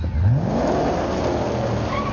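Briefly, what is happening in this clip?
A car engine revving hard as the car pulls away, its pitch climbing through the gears in two rising sweeps.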